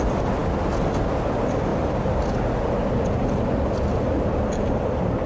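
Steady rushing noise of wind on the microphone and skis sliding along a groomed cross-country track, with faint light clicks every so often.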